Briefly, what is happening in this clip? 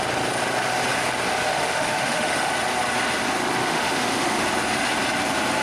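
Eurocopter EC135 helicopter's twin turbines and rotors running at takeoff power as it lifts off and climbs away overhead.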